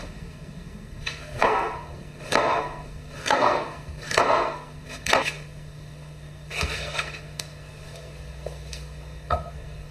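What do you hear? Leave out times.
A kitchen knife cutting chestnut mushrooms on a wooden chopping board.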